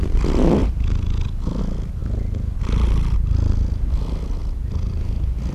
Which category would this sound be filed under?
Sound effects > Animals